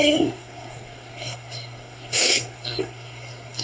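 A girl's short moan at the start, then about two and a half seconds in one sharp, noisy burst of breath from her.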